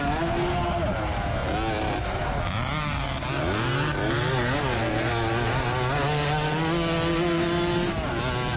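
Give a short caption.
Race motorcycle engine of an AX115-class bike, heard on board, revving up and down as the rider works the throttle and gears through the corners and straights of a dirt motocross track. Wind and rough-ground noise sit under the engine the whole time.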